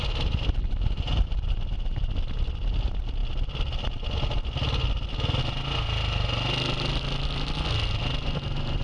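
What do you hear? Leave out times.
Vintage motorcycle engine running on the move, with wind rumbling on the microphone.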